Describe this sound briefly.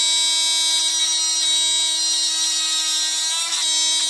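Handheld rotary tool running steadily at high speed, its cone-shaped bit grinding a small indentation into the plastic of an action figure's neck.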